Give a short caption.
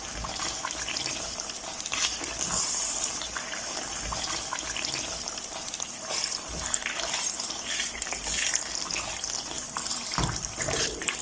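Wooden spatula stirring a thick, sticky dates pickle in a pan as it cooks down nearly to readiness: faint wet stirring and scraping.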